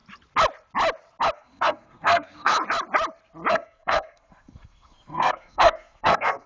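Cur puppies barking rapidly, about two barks a second, with a short pause just past the middle.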